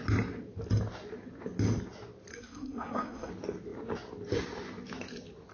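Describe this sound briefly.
Mukbang eating sounds.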